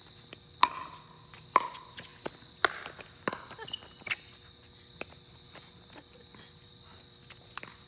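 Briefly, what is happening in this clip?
Pickleball rally.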